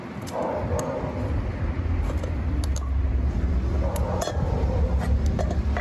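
Steady low rumble of road traffic, with a cleaver tapping and scraping on a wooden cutting board and a few light clinks against a steel bowl.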